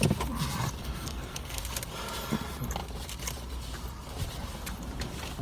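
Steady low hum in a car cabin, with scattered soft clicks and small rustles.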